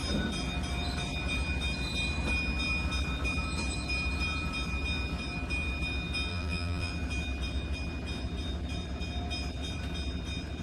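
Stainless-steel Nebraska Zephyr passenger cars rolling past: a steady low rumble of wheels on rail, with faint high ringing tones and a regular light clicking throughout.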